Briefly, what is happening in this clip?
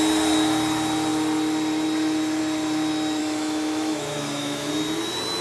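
Bissell PowerForce upright vacuum cleaner running as it is pushed over a thick shag rug: a steady motor hum with a high whine on top.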